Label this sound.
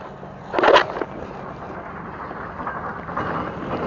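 camera handling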